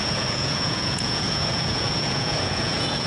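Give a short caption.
Road traffic noise.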